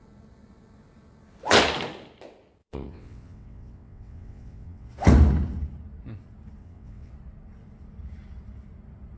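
Golf driver striking a teed ball off a hitting mat: a sharp crack about one and a half seconds in and another about five seconds in, each fading quickly. The sound drops out briefly between the two.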